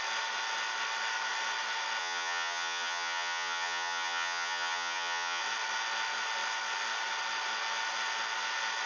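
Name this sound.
belt sander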